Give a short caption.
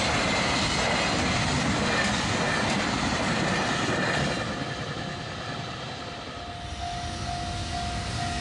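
Container freight trains passing at speed over a level crossing, their wagon wheels clattering in an even rhythm over the rail joints.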